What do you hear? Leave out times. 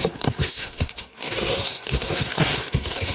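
Packaging being crinkled, rustled and torn open by hand as a box is unpacked, a dense run of crackles and short scrapes close to the microphone.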